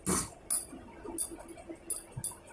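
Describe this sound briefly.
Stainless-steel bowl and plate clinking as dal is poured over rice and the bowl is set down, with short clicking mouth sounds of chewing.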